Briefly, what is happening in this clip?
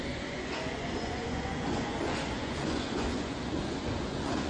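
London Underground S7 Stock train pulling away from the platform.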